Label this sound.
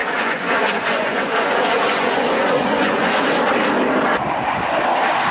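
jet aircraft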